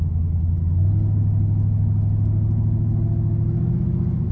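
Dart 383 stroker V8 with Garrett twin turbos in a 1955 Chevrolet 3100 pickup, running steadily while the truck drives along, heard from inside the cab. It is a steady, low engine note that edges up in pitch and drops a little near the end.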